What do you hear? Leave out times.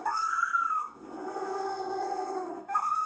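Little blue penguin braying. Long, lower notes alternate with short, higher ones.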